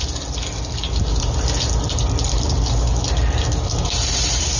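Hot oil and steak drippings crackling and spitting in a skillet. About four seconds in, a pat of butter goes in and the sizzle grows louder and fuller.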